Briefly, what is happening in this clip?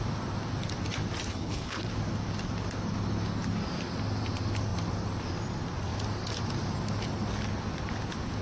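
Portable canister gas stove burning steadily under a pot of water: a steady low roar. A few light clicks and taps from small items being handled beside it.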